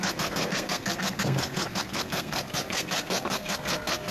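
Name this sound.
spray bottle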